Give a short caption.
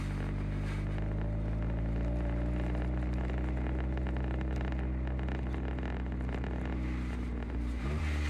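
A car's engine running as the car drives along a snow-covered road, heard from inside the cabin.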